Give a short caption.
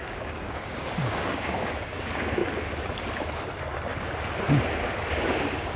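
Water splashing as several dogs run and wade into shallow sea water at the shoreline, with wind noise on the microphone.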